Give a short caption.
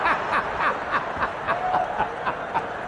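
Crowd laughter, a dense wash of many people laughing.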